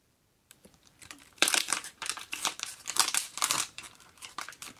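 Thin plastic water bottle, twisted tight, crinkling and crackling as it is handled in the hand, in irregular bursts of clicks after a quiet first second or so.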